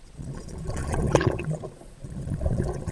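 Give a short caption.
Scuba diver breathing underwater through a regulator.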